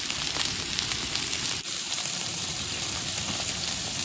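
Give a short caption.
Pork belly sizzling on a hot round griddle.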